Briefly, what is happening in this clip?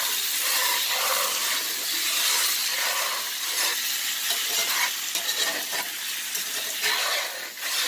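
Water sizzling and steaming in a hot skillet of sliced potatoes while a spatula stirs and scrapes them in repeated strokes. This is deglazing: the added water is lifting the browned, caramelized bits off the bottom of the pan.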